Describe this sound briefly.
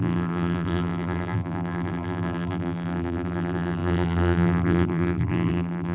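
Small motorcycle engines running, their pitch rising and falling unevenly as the throttle is worked during wheelies.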